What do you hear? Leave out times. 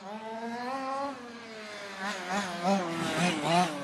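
Fifth-scale RC buggy's small two-stroke gas engine revving up and down as the car is driven, its carburetor richened back into tune after running lean.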